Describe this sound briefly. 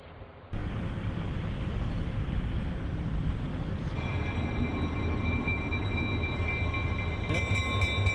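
Diesel locomotive passing close, its engine and wheels making a heavy low rumble.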